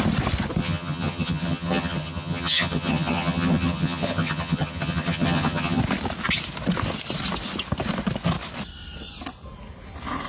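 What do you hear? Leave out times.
A troop of macaques scrambling over a cardboard box of bananas: dense rustling, scuffling and knocking of cardboard, with a few brief shrill calls.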